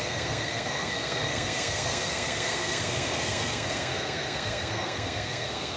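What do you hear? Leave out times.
Tokaido Shinkansen N700S train rolling in along the platform to stop, its cars passing with a steady low rumble.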